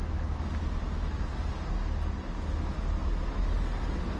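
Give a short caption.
Scania 520 hp V8 truck driving, heard from inside the cab as a steady low rumble.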